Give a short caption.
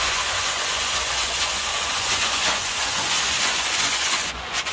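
Cutting torch hissing steadily as it cuts through the corrugated steel wall of a shipping container.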